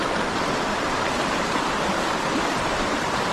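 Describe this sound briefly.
Steady rush of a shallow, rocky river flowing over stones.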